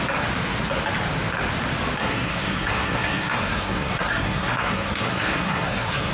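Footsteps of wooden geta sandals clacking on paving at an easy walking pace, about one and a half steps a second, over a steady low background hum.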